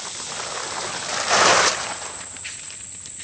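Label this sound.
insects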